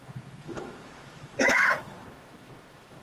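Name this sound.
cough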